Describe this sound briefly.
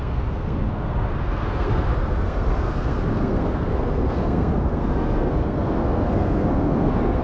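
Strong, gusty wind rushing and buffeting the microphone of a paraglider pilot's camera in flight.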